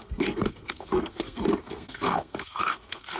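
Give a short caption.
Chalk being bitten and chewed close to the microphone: a dense, irregular run of crisp crunches as pieces are bitten off and ground between the teeth.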